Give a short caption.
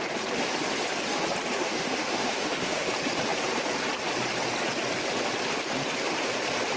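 Steady rush of a rocky mountain river flowing over stones.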